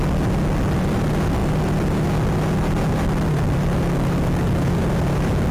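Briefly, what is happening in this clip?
Kawasaki Versys 650's parallel-twin engine running steadily at cruising speed, under heavy wind rush on the handlebar-mounted camera's microphone.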